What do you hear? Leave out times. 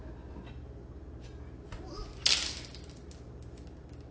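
An electric mixer beating sugar runs loudly.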